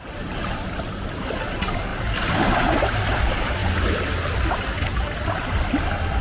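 Rushing water noise over a steady low rumble, starting abruptly just under half a second in, with a louder swell about two and a half seconds in.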